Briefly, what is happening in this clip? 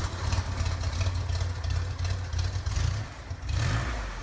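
1961 Chevrolet Corvair Rampside's air-cooled flat-six engine idling steadily.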